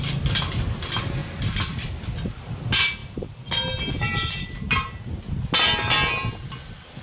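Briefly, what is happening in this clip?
Steel tyre lever knocking and scraping against a truck's steel wheel rim in quick clinks.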